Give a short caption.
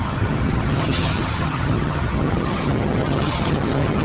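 Yamaha Aerox 155 scooter's single-cylinder engine running under way, with wind and road noise from town traffic.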